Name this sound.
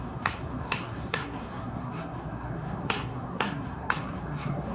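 rifle shroud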